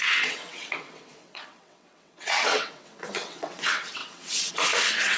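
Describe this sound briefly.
A sheet of origami paper being folded and creased by hand on a tabletop: irregular bursts of paper rustling and crackling, broken by a couple of short quiet pauses between folds.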